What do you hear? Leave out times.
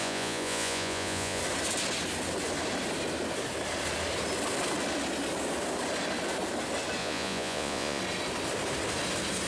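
Freight train cars rolling past at close range: a steady rumble and clatter of steel wheels on the rails.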